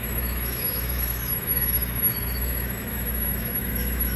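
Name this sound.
passenger train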